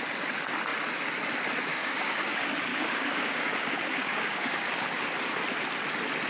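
Small mountain creek running over rocks and through a tiny waterfall: a steady rushing splash, with one brief click under a second in.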